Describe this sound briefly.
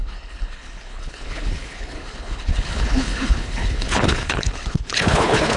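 Breaking surf washing around a kayak, with wind buffeting the microphone.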